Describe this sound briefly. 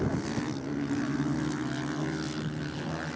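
Several off-road motorcycles racing on a sand track, their engines revving up and down as they accelerate and ease off through the corners.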